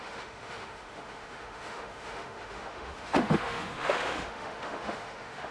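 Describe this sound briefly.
Gusty wind buffeting the microphone, a steady rushing noise.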